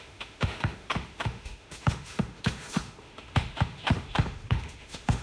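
Basketball dribbled hard on a concrete court in in-and-out dribble moves, bouncing in a steady rhythm of about three bounces a second.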